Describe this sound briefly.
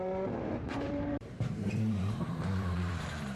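Rally cars driven flat out on a stage: engines rev up and drop back through repeated gear changes.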